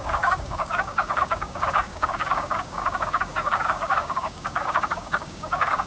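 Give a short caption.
A breeding chorus of many wood frogs, clucking croaks overlapping in a dense, unbroken mass, easily taken for crows calling. A low rumble comes and goes beneath it.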